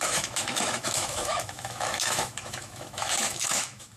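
A cardboard toy box and its plastic and paper packing being handled and pulled open: irregular crinkling and rustling with sharp clicks, loudest about three and a half seconds in.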